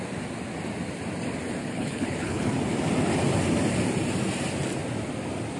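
Sea waves washing against a rocky shore as a steady rush, swelling louder about halfway through and then easing back.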